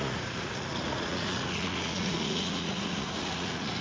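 Motorcycle engine running steadily, a low drone with a steady hiss underneath.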